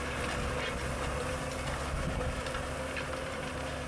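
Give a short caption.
Farm tractor's diesel engine running under load while pulling a disc harrow through soil.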